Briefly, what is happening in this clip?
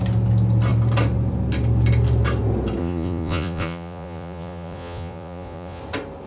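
Small metal clicks and taps of hand tools and wire terminals on a Polaris Sportsman ATV's starter solenoid as its cables are fitted, scattered and irregular.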